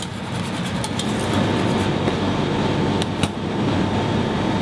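Steady, loud roar of a commercial kitchen, with a few sharp metallic clinks of a wire whisk against a steel saucepan as a thick white sauce is whisked.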